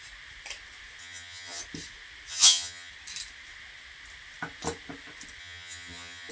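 Bronze bore brush on a brass cleaning rod being pulled through a 9 mm pistol barrel, with scattered scrapes, clicks and clinks of metal on metal. The loudest knock comes about two and a half seconds in, and two more come near five seconds.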